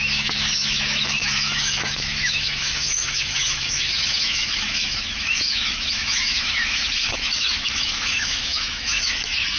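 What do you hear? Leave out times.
A flock of common starlings chattering together in a tree: a dense, unbroken mass of overlapping squeaky whistles, chirps and clicks.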